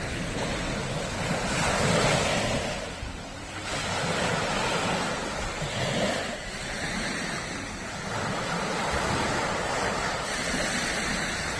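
Sea surf: waves breaking and washing up the shore, the sound swelling and easing every few seconds.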